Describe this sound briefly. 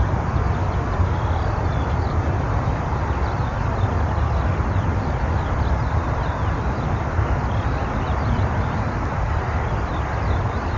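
Boeing 737 jet engines heard during landing and rollout.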